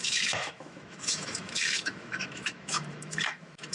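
A hand tool scraping and prying against a pickup's inner fender liner and fender sheet metal: about half a dozen short, rasping scrapes, with a sharp knock about half a second in and another near the end.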